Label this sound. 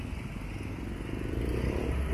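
motorcycle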